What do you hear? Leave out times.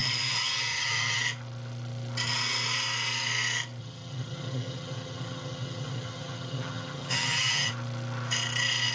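An 8-inch slow-speed bench grinder runs with a steady hum while a steel fingernail gouge is pressed to its white wheel in four short hissing grinding passes. The passes cut relief grinds on the back of the gouge's bevel.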